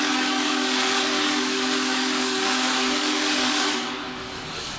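A Union Pacific steam locomotive's chime whistle sounds one long blast, several notes together, over steady hissing steam. The blast stops about four seconds in, and the hiss carries on more quietly.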